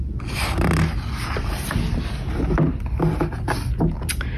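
A page of a large picture book being turned: paper rustling and sliding, loudest about a second in, then soft scattered rustles and light taps as the page settles.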